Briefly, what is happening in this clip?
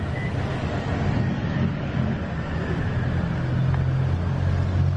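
City street traffic: a vehicle engine running steadily close by.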